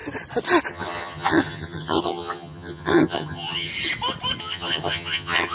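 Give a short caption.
People laughing in repeated short bursts.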